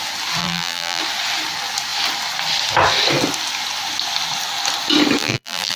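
Breadcrumb-coated potato kebabs shallow-frying in oil on a tawa over low heat: a steady sizzle with fine crackling. The sound drops out for a moment about five seconds in.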